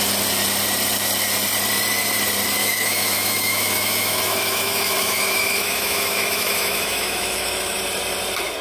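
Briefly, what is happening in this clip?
Espresso machine pump running with a steady electric buzz.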